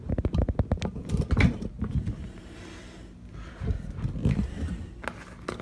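Quick run of small clicks and rattles, then scattered quieter handling noises: a hex wrench being got out and fitted to open a fire alarm pull station for resetting.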